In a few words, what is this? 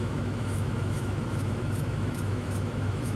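knife scraping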